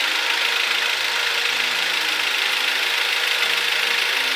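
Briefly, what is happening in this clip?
Mitsubishi Adventure engine idling steadily with the radiator cap off and the air conditioning on, being warmed up so the thermostat opens during a coolant flush.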